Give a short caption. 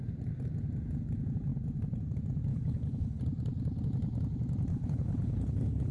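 Motorcycles riding past one after another as they pull away, their engines running loud and accelerating.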